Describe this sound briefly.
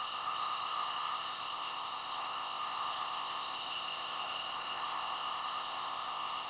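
A dental drill handpiece whining steadily at a high pitch that wavers slightly up and down, over a steady hiss.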